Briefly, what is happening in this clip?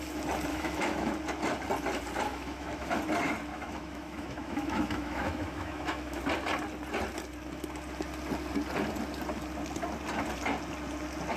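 Tracked hydraulic excavator's diesel engine running with a steady hum while its bucket digs and pries at rock, with frequent knocks, cracks and clattering of stones throughout.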